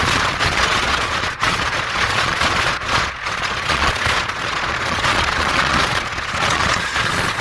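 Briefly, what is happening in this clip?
Loud, steady rush of wind and road noise from a car travelling at highway speed, the wind beating on the microphone.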